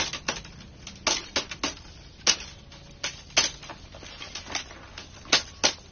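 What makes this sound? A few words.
bamboo tapping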